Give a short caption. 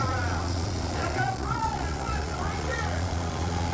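Large combine harvesters' engines running and revving during a demolition derby, with a crowd shouting and cheering over them.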